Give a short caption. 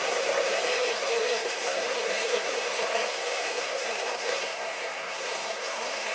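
Sieg SC3 mini lathe running steadily, its tool taking a light cut of a couple of thou off the side of a cast iron boss.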